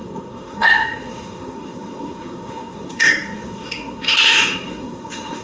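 African grey parrot calling: a short whistled note about a second in, then two harsh, noisy squawks, a sharp brief one just after three seconds and a longer one around four and a half seconds.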